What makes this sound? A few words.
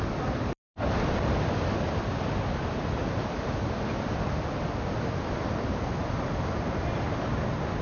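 river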